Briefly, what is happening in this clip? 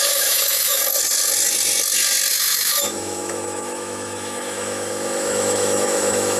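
MacAllister bench grinder running with a steady hum while a steel lathe tool bit is ground against its wheel to shape a cutting tooth.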